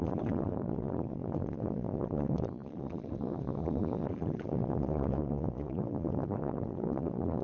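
Wind buffeting the microphone: a loud, steady low rumble with a brief lull about two and a half seconds in.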